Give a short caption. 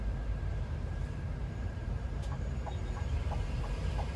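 Cabin noise of a Scania K410 coach under way: a steady low rumble from its straight-six diesel and the road.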